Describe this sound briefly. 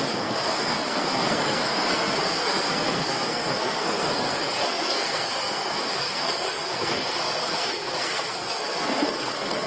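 River rapids: whitewater rushing and churning over rocks in a steady wash of noise.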